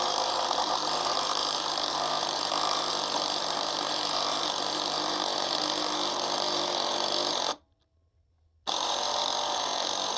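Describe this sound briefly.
Impact wrench hammering steadily on the forcing screw of a power steering pulley puller, trying to press a tight, seized pulley off the pump shaft.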